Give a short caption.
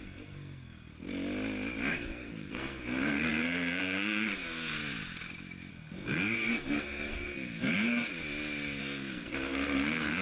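Dirt bike engine heard from the rider's helmet, revving up and dropping back again and again as it accelerates and shifts around the motocross track, with several louder surges.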